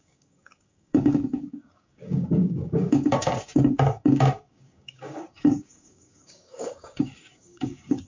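Close-miked chewing of a mouthful of rice and chickpea curry eaten by hand, in irregular bursts. The chewing is busiest in the first half and thins out to scattered soft clicks.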